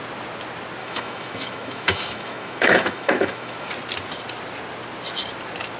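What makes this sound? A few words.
electric screwdriver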